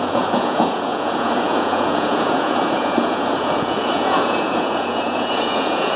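Locomotive-hauled train of 12-series passenger coaches pulling away over the curving track and points, with a steady rolling noise. Its wheels begin squealing, high and thin, about two seconds in, and the squeal is louder near the end.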